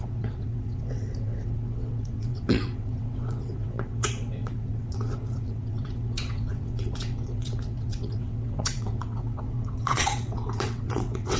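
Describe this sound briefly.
Close-miked chewing and lip-smacking of saucy seafood.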